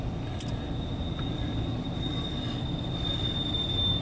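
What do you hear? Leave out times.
Double-stack intermodal freight cars rolling past with a steady low rumble of wheels on rail.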